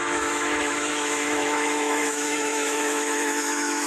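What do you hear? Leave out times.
Diesel locomotive air horn sounding a steady chord of several notes.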